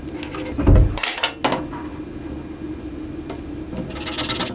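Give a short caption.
Metal parts and tools clinking and knocking as a steel block is set up in a vise.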